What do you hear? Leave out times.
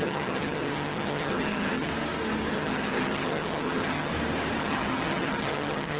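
Cat 340F UHD demolition excavator working under load: its Cat C9.3 diesel engine and hydraulics run steadily with a wavering whine, while the demolition attachment crushes concrete and masonry and rubble clatters down.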